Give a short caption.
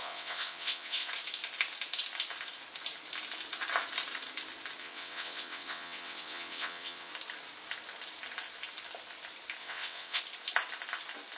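An egg frying in hot oil in a wok.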